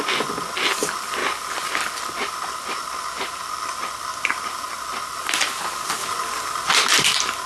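Plastic snack pouch crinkling and rustling as it is handled, with light taps. Near the end comes a louder crinkle and knock as a bowl of cookies is set down on the pouch on a wooden floor.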